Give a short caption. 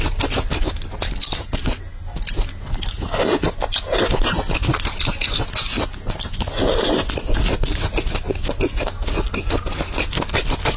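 Close-up eating sounds of spicy hot pot: chewing and crunching of firm slices such as lotus root and potato, with bites and wet mouth clicks, broken by a few louder bursts of mouth noise.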